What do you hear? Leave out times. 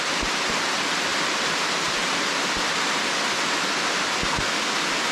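Steady rain falling, an even hiss throughout.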